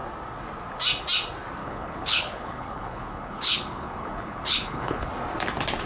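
A bird calling in short, high chirps, spaced a second or so apart, coming quicker and busier near the end.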